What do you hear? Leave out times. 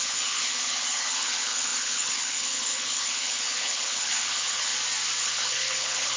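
Align T-Rex 250 SE electric RC helicopter in flight: the steady whine of its electric motor and the whir of its spinning rotor blades.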